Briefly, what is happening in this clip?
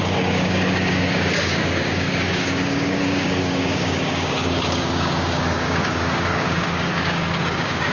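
An engine passing slowly by.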